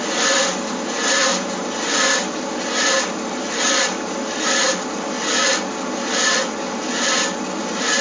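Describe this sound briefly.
Titan 10-inch tree planer bit, driven by a Lowe 2175 hydraulic auger drive, grinding a tree stump into chips.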